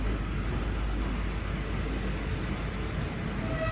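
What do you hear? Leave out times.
V/Line passenger train carriages rolling past at low speed as the train pulls out, a steady rumble of wheels on rail.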